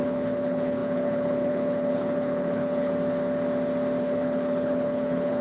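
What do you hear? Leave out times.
Crownline CR 250 cruiser's engine running under way, heard from inside the cabin behind the windshield.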